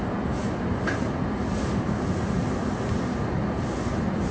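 Steady roar of a glass studio's gas-fired furnace and glory hole burners, with a hiss in the highs that swells and fades several times and one short click about a second in.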